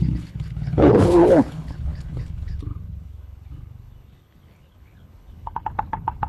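Lions growling low, then a loud snarl from the lioness about a second in, after mating. Near the end a woodpecker drums on dead wood: a quick, even run of about a dozen taps.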